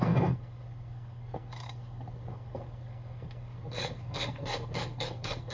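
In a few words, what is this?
cordless driver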